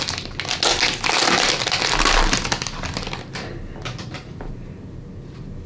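A 2022 Panini Prizm Football pack's wrapper being torn open and crinkled: dense crackling for about three and a half seconds that thins out to a few light clicks.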